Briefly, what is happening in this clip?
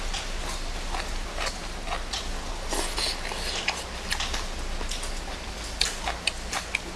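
Metal utensil clicking and scraping in an aluminium mess tin of ramen, with eating sounds.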